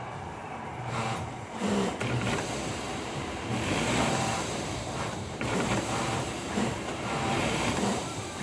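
Pegasus industrial sewing machine running as fabric is fed through it.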